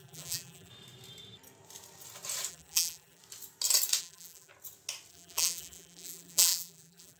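Hands kneading dough in a metal bowl: the dough rubs and presses against the bowl, with about six sharp clinks from glass bangles on the kneading wrists knocking against each other and the bowl.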